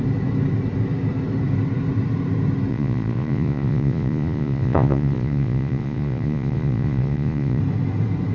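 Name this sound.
kitchen appliance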